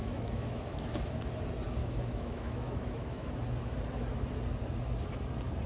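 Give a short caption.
Steady low hum and rumble of a large indoor exhibition hall, with faint indistinct voices in the background.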